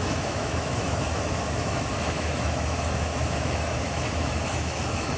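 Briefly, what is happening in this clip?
Diesel locomotive engine running with a steady low drone, mixed with the rumble of freight wagons rolling past on the adjacent track; the sound eases off slowly.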